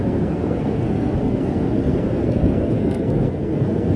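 Steady rushing roar of the New River's rapids and Sandstone Falls, even and unbroken.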